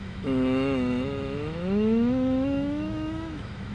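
A woman's voice holding one long wordless note, wavering at first and then sliding upward, from about half a second in to near the end. Beneath it runs the steady low hum of a car's interior.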